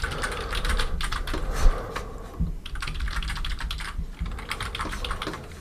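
Keystrokes on a computer keyboard: irregular runs of quick key clicks with short pauses, one sharper click about one and a half seconds in.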